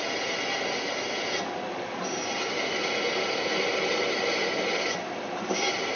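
Milling machine drilling a mounting hole in a bellhousing with a twist drill: a steady cutting and rasping sound over the spindle's whine. The higher rasping drops out briefly twice, about two seconds and five seconds in.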